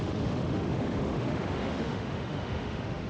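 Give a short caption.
Ocean surf with waves breaking on the shore, a continuous rushing hiss.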